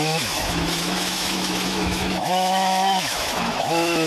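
Chainsaw cutting through bamboo stalks, running at high revs. Its pitch dips and climbs back a couple of times as it takes and leaves the cut.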